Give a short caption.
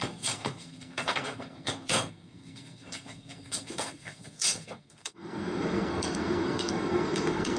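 Flexible ducting being dragged and handled across a concrete floor: light clattering knocks and scrapes.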